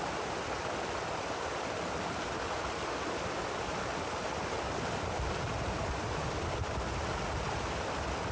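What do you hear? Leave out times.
Creek water pouring over a low rock ledge and churning into a white-water pool: a steady, loud rushing.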